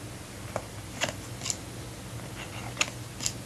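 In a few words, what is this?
trading cards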